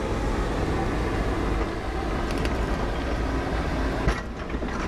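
Volvo 140 excavator's diesel engine running under load with its hydraulics working as the bucket handles a large rock. A few light clicks come in the middle, and there is one sharp knock about four seconds in.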